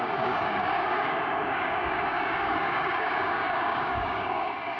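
Radio-controlled DV8R model jet flying past with its turbine engine giving a steady, loud rush of jet noise and a faint high whine, easing slightly near the end.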